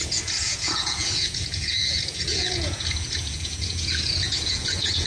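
Swiftlet calls: a dense, rapid, high twittering of chirps, the lure sound played at a swiftlet house with swiftlets responding around it. A low steady rumble lies underneath.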